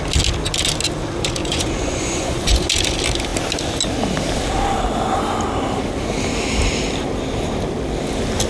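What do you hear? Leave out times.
Steady low hum on a bass fishing boat, with scattered clicks and knocks of rod and reel handling on the deck while a spinning rod is cast and reeled.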